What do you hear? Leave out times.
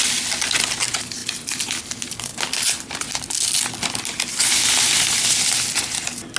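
Crinkling and tearing of MRE accessory packets and plastic wrappers as instant coffee, sugar and creamer are opened and emptied into the hot beverage bag.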